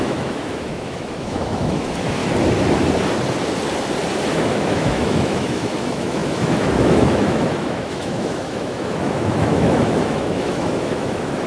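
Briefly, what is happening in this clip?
Ocean surf.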